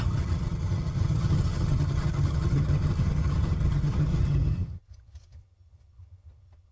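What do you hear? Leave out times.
Wind buffeting and road rumble on a helmet-mounted camera while riding an electric motorcycle.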